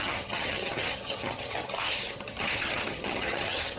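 Newspaper-print wrapping paper rustling and crinkling as a sheet is picked up, handled and folded by hand, in a series of quick rustles and crackles.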